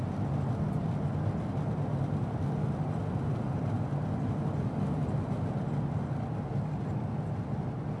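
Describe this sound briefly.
Steady cabin noise of an Airbus A330-300 climbing out after takeoff: the engines and rushing air heard from a window seat as a loud, even, low rumble that never lets up.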